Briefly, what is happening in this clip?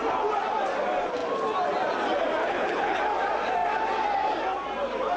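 Many voices talking at once: a steady babble of chatter with no single clear speaker.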